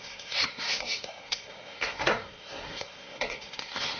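Hand pump inflating a long green modelling balloon: three rushing air strokes about a second apart, then light handling clicks near the end.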